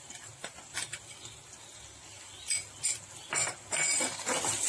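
Metal spoon clinking and scraping against the sides and bottom of a steel pot while stirring a thick masala. There are a few sharp, separate clinks at first, then a quicker, louder run of knocks and scrapes from about three and a half seconds in.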